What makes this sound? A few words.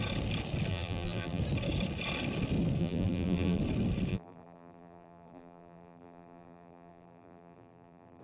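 boat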